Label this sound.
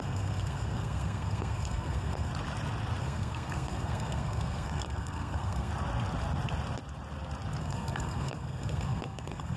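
rain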